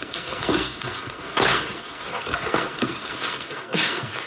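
Cardboard delivery box being pulled open by hand: rustling and scraping of the flaps, with a few sharp cardboard noises, the loudest about one and a half seconds in.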